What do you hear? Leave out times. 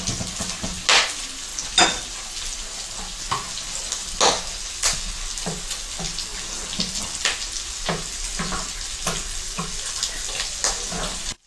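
Pork pieces sizzling and frying in a pot as pork blood is strained in and stirred, with a steady hiss.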